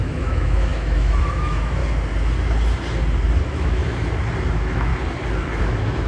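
Steady low rumble of background noise, even and without distinct events.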